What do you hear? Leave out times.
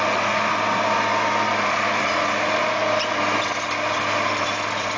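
Diesel engine of an L&T tracked hydraulic excavator running steadily as the machine digs and swings its bucket, its pitch shifting slightly a couple of times as the load changes.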